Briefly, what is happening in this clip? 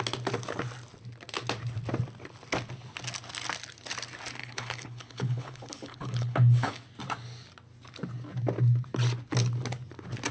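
Plastic wrapping and wrapped trading-card packs crinkling and rustling as a sealed card box is opened and its packs handled and set down on the table, in irregular rustles with occasional tearing.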